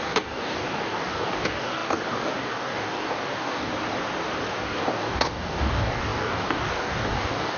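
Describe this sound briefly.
Heavy rain falling, a steady hiss throughout.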